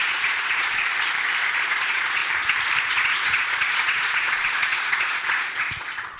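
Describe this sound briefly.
Audience applauding.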